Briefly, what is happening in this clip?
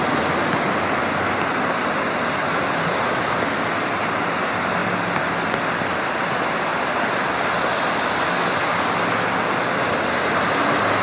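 Cars and trucks driving through deep floodwater on a highway: a steady rush of tyres sloshing and spraying water.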